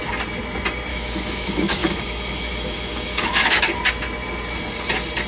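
An opened hemodialysis machine running with a steady hum, with irregular clicks and knocks from hands working among its hydraulic parts, the loudest cluster a little past the middle.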